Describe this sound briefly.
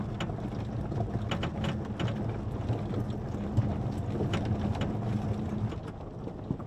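Golf cart driving over a gravel path: tyres crunching and the cart rattling over a steady low hum.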